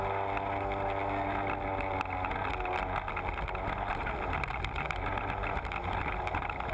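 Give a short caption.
Sea-Doo personal watercraft running at speed, its engine and jet drive going steadily under the rush of water spray, the pitch dipping and rising a few times.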